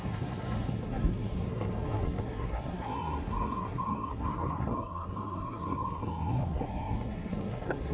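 Airflow rushing over the camera microphone in paraglider flight, a steady buffeting. A thin tone slides up about two and a half seconds in, holds, and sinks away again near the end.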